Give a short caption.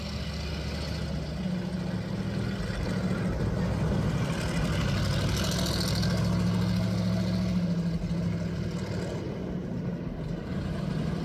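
Car engines running near idle.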